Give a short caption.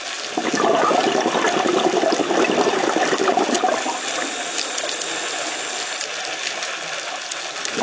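Scuba diver breathing through a regulator.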